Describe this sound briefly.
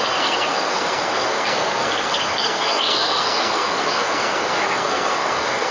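Countryside ambience.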